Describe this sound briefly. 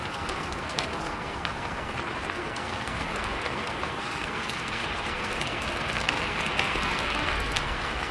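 Rain beating on a roof.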